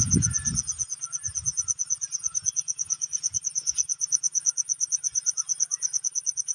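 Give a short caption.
Insects trilling steadily in a rapid, even pulse at two high pitches.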